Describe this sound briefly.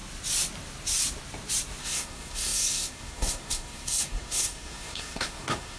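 Watercolour brush stroking across watercolour paper: a quick run of about a dozen short, soft swishes.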